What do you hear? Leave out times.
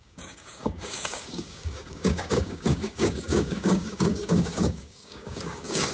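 Cardboard shipping box being opened and pulled apart by hand.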